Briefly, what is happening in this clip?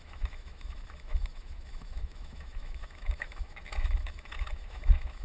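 Mountain bike riding over rocky scree trail: tyres crunching on loose stones, and the bike and camera rattling and knocking over rocks. A heavy low rumble of jolts and wind sits on the action camera's microphone.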